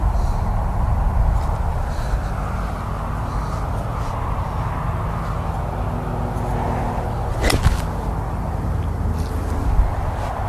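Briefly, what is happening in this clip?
A golf club striking a ball off the turf.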